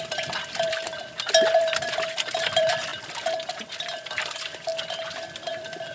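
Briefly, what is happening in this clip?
Flock of sheep on the move, their neck bells ringing and clanking without a break: one steady bell note with many quick clanks over it.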